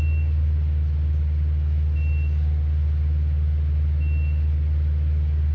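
Steady low hum of a tram standing at a stop, heard from inside the car, with a short high beep repeating about every two seconds.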